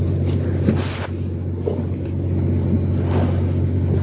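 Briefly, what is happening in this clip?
A fishing boat's engine giving a steady low hum, with scattered short knocks and scrapes close by as saury is cut up for squid bait.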